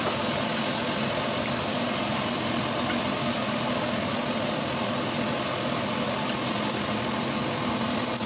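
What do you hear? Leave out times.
Squid and green chilies stir-frying in a metal wok: steady sizzling.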